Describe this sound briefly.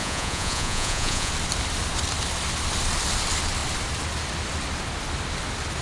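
Wind rustling through the dry, dead leaves of a standing corn field.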